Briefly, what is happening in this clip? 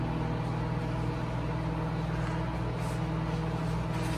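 A microwave oven running.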